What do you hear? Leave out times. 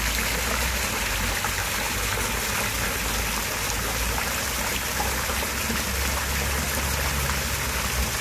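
Water pouring off a small garden water wheel and a fountain jet splashing into a pond.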